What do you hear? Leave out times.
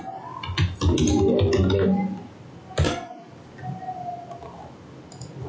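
Typing on a computer keyboard.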